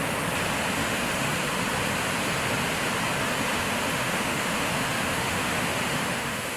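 Flood-swollen waterfall pouring over rock ledges into a churning river: a steady, dense rush of falling water.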